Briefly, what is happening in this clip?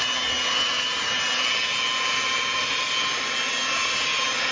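Electric hand mixer running steadily at one speed, a constant motor whine, its beaters churning through thick sweet potato pie batter.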